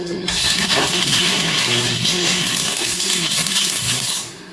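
Stick welding on steel: the electrode arc strikes about half a second in, then crackles and sizzles steadily until it breaks off near the end, with a steady low hum beneath.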